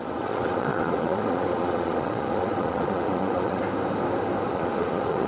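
Steady background room noise with no speech, a little louder from about half a second in.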